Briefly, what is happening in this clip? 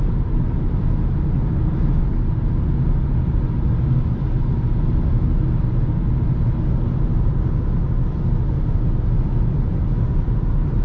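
Steady in-cabin road noise of a BMW cruising on a motorway: an even low rumble of tyres, wind and engine, with no change in speed or revs.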